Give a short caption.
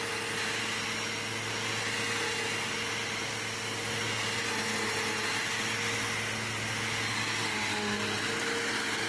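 Bissell PowerForce bagged upright vacuum cleaner (2002, model 3522) running steadily while vacuuming, a loud even motor hum with a whooshing airflow.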